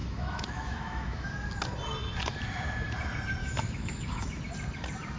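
A rooster crowing: one long held call in the first half, heard over a steady low rumble and scattered sharp clicks.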